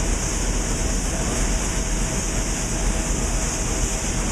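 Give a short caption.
Cotton gin running, with air rushing through the suction pipe that draws seed cotton in from the pile: a steady rushing roar with a faint constant whine.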